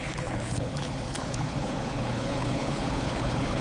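Steady, fan-like mechanical hum with a few light clicks in the first second and a half.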